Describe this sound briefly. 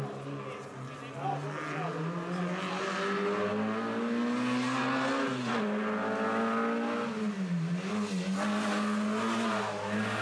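Rally hatchback engine pulling hard, its note climbing in pitch and dropping sharply again and again as it changes gear and lifts for corners on the stage.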